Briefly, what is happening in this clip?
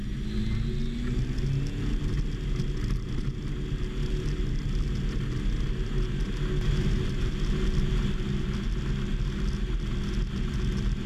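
Light aircraft engine and propeller running steadily, heard from inside the cockpit of a homebuilt Volksplane VP-2 on skis.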